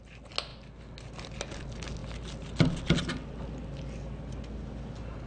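Knife cutting through the crisp skin and joint of a roast whole chicken as the leg is pulled away from the body: crackling, tearing and squishy meat sounds with a few sharp clicks, loudest about three seconds in.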